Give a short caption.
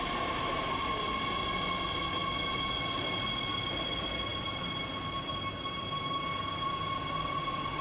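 Hohhot Metro Line 2 subway train running into an underground station. A steady rumble carries a whine that falls in pitch as the train slows.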